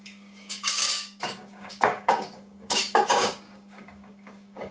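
Clattering of a wooden frame and hand tools being handled and set in place on a workbench: a short scraping rustle about a second in, then several sharp knocks and clacks.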